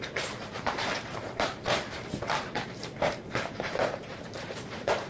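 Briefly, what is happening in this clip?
Hands kneading soft, oiled yeast dough in a plastic basin.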